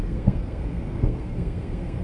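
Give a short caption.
Aerial firework shells bursting one after another in sharp booms.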